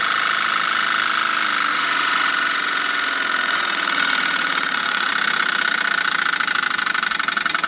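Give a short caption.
Jensen model 65 live steam engine: a faint steady hum.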